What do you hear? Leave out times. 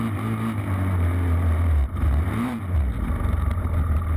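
Off-road vehicle engine running hard under throttle, with heavy wind buffeting on the microphone.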